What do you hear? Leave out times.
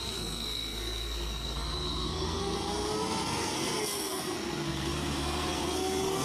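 Road traffic passing close by: cars and heavy trucks drive past one after another. The low rumble swells and fades with each vehicle, with a high whine and engine tones that rise and fall.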